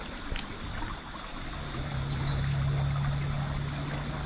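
Water lapping and trickling around a small boat drifting on a river, with a sharp click just after the start and a low steady hum that comes in a little over one and a half seconds in.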